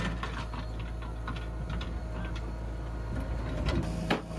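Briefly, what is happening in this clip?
Diesel engine of a JCB backhoe loader running steadily while large stones tip from its bucket and clatter and thud into a tractor trolley.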